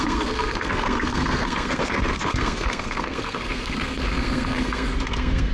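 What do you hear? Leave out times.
Mountain bike descending a rocky dirt trail: a steady rush of wind on the microphone, with the tyres crunching over dirt and rock and the bike rattling and knocking over the bumps.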